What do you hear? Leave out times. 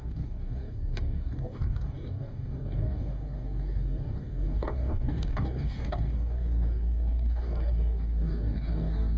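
Jeep Cherokee XJ's engine pulling at low revs while rock crawling.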